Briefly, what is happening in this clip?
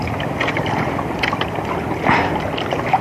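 Sea water lapping against a small outrigger boat, with wind and a few faint clicks.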